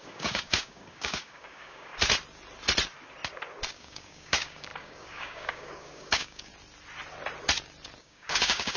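Scattered single gunshots at irregular intervals, then, about eight and a half seconds in, a sustained burst of rapid automatic machine-gun fire.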